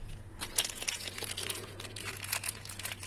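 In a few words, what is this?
plastic bag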